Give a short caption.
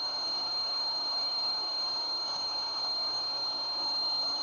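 Electric air blower running steadily, blowing air through a hose into an inflatable suit to keep it inflated.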